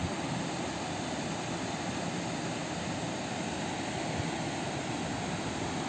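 Steady, even rushing noise that holds at one level throughout, with no distinct events.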